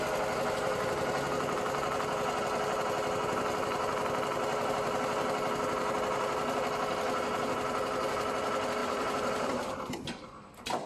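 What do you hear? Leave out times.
Richpeace CNC automatic sewing machine stitching steadily, its needle head running at a constant rate.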